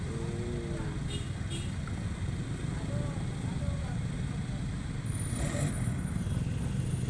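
Street traffic: a steady low engine rumble of motorcycles, swelling louder about four and a half seconds in, with faint voices in the background.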